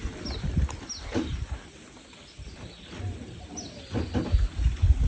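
Birds chirping in the background: short, high, falling notes repeated at irregular intervals. Low rumbling on the microphone grows louder near the end.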